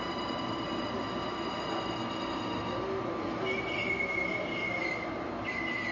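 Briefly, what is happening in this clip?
Metal lathe running while turning metal: a steady machine hum.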